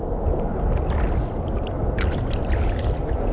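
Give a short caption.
Wooden Greenland paddle stroking through calm sea water: scattered splashes and drips as the blades dip in and lift out.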